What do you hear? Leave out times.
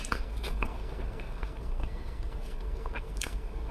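Close-miked wet, sticky mouth sounds of eating thick chocolate lava cake, with sharp clicks of a metal spoon against the plastic tub throughout.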